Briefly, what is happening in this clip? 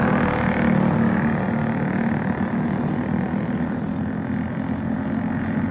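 Several racing go-karts' small engines buzzing as the pack laps.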